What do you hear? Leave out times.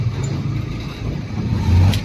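A motor vehicle engine running steadily, rising and falling a little.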